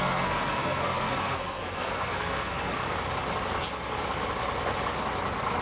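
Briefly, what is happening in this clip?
Cummins ISM 10.8-litre inline-six diesel of a 2003 Sterling DS-999 semi truck running steadily.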